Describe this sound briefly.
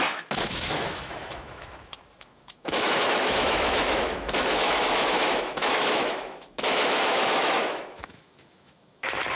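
Automatic gunfire: a few short bursts.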